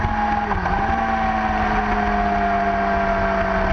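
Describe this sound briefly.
Sport motorcycle engine running hard at track speed.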